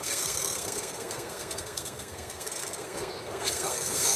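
Fishing boat's engine running steadily under a churning, rumbling background. Hissing water splashes along the hull come in soon after the start and again near the end.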